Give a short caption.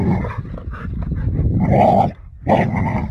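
A dog growling in a run of rough bursts.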